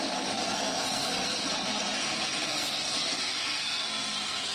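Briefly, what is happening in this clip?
Twin-engine turboprop (DHC-6 Twin Otter) running as it taxis off the runway after landing.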